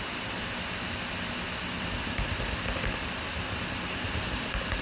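Scattered clicks of computer keyboard keys and a mouse, a few single taps and a close pair near the end, over a faint steady hiss.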